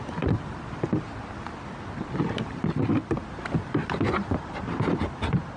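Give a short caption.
Goats' hooves clattering and knocking on hollow upturned plastic tubs and boxes.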